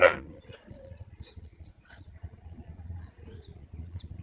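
Shetland sheepdog puppy giving one short yip about a quarter second in, followed by scattered faint high chirps and squeaks.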